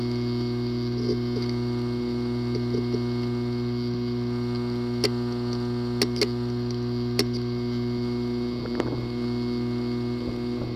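Hard drive with a physically damaged disk assembly running with a steady buzzing hum, a few sharp clicks about five to seven seconds in, and a louder knock near the end.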